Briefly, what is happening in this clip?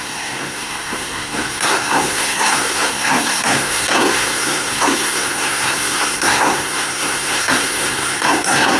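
Metal spoon stirring and scraping thick ash gourd halwa in a nonstick kadai, irregular clinks and scrapes against the pan over a steady sizzle as the sugared gourd thickens.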